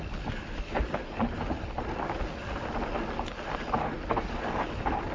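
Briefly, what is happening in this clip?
Mountain bike riding over a rough dirt trail: tyres on gravel and a steady clatter of knocks and rattles from the bike, with wind on the microphone.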